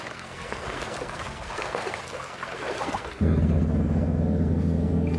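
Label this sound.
boat engine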